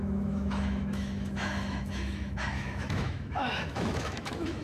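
A man gasping and breathing hard over a low steady drone. About three seconds in comes a heavy thud, then knocking and rattling as a wooden barn door is tugged at.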